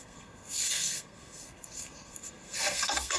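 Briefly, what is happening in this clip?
Bench vise's steel sliding handle bar clanking in its bore as the vise is worked.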